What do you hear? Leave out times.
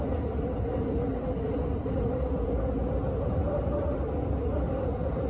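Cabin noise of a JR West 225 series electric commuter train on the move, heard from inside the passenger car: a steady rumble with a faint, slightly wavering hum.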